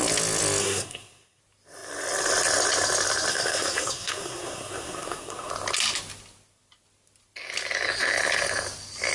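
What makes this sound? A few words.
breathing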